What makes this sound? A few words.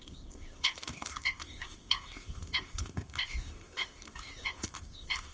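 bird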